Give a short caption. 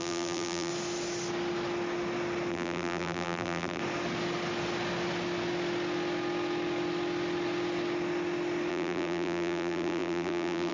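Automatic car wash machinery running: a steady electric motor hum over hissing water spray, the spray switching on and off several times.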